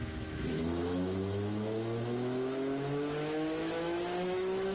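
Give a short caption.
Yamaha Tracer 900's 847 cc three-cylinder engine with an Akrapovic racing exhaust, making a dyno pull.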